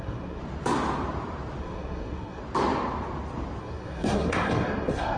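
Tennis ball struck back and forth by rackets in an echoing indoor court, a hit about a second in and another near three seconds. About four seconds in comes the loudest knock, followed quickly by several smaller bounces with a short ringing tone.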